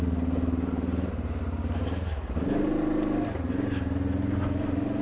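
Honda CB500X's 471 cc parallel-twin engine running at low revs under a light throttle while riding. The engine note drops off about two seconds in, then rises again as the throttle opens, and eases once more shortly after.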